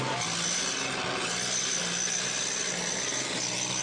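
Tracked armoured vehicles driving past at close range: a loud, steady engine drone with track noise, and a thin high whine running over it.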